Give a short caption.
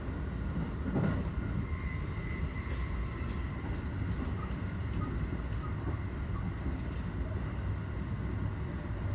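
Electric commuter train on the JR Kobe Line running at speed, heard from inside the carriage: a steady rumble of wheels on rails with a faint high whine.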